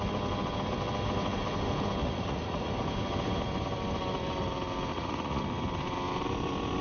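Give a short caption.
Small motorcycle engine running under way, its pitch falling and climbing several times as the rider works the throttle and gears, with wind noise on the microphone.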